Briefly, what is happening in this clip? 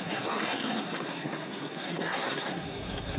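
Wind blowing over the microphone above moving canal water.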